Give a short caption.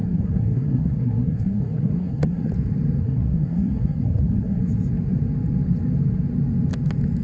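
Cabin noise inside a Qantas Airbus A380 climbing after takeoff: the Rolls-Royce Trent 900 engines and rushing air make a loud, steady rumble, with a few faint clicks.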